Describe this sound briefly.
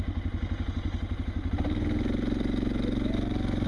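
Farm tractor engine idling with an even, rapid throb.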